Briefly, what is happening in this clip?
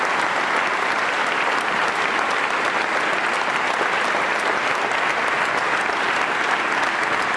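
Large audience applauding steadily after a speech.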